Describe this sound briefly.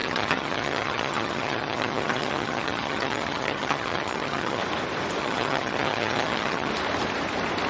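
Steady rain falling against window glass: an even hiss with faint scattered drop ticks and a low rumble underneath.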